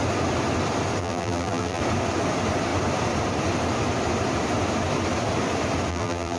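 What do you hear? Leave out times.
Rain falling steadily, an even, unbroken hiss.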